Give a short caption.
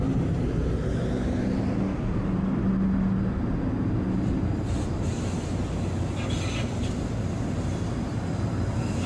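Light-rail tram running round a tight curve past the listener.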